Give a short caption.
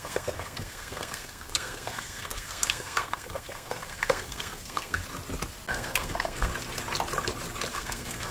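Wooden spatula stirring a watery liquid-soap mixture in a plastic basin.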